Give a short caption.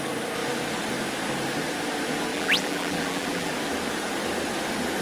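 Running noise inside a Fukuoka City Subway Nanakuma Line linear-motor train moving through the tunnel just after leaving a station: a steady rush with a pulsing low hum.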